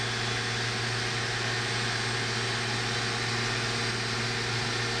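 Citizen M16 CNC Swiss lathe running: a steady hum and whir as the tool turret traverses along its Z-axis under servo drive.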